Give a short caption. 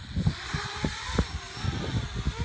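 Small quadcopter drone's electric motors whining as it takes off, the pitch rising and falling with the throttle and fading as it climbs away.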